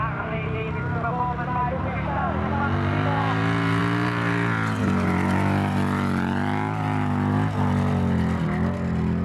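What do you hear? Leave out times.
Motorcycle engine revving hard under heavy load as the bike climbs a steep snow slope.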